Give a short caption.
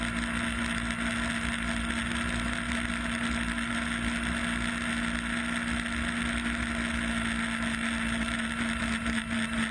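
Yamaha Apex snowmobile's four-stroke four-cylinder engine running at a steady cruising speed, with a constant engine tone over the rush of wind.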